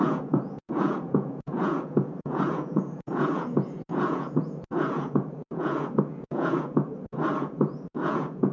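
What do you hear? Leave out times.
Heart sounds imitated on a cardboard box.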